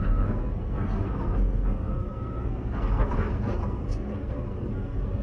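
Caterpillar 316 EL excavator's diesel engine and hydraulics running, heard from inside the cab, with a steady low rumble. A warning beeper sounds about once a second, half-second beeps at one pitch, and stops about two and a half seconds in.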